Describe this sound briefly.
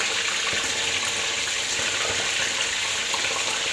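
Chicken drumsticks deep frying in hot oil in a steel wok.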